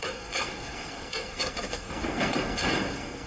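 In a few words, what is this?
hand scraper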